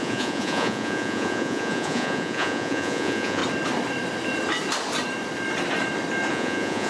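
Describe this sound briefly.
Container freight train wagons rolling slowly past at close range: a steady heavy rumble with scattered clicks and clanks of the wheels over the rails, and a steady high-pitched ringing tone above it.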